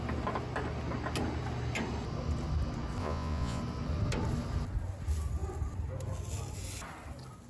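Metal tongs clicking and tapping against a charcoal grill's metal grate as vegetables are set on it: a few scattered sharp clicks over a low rumble.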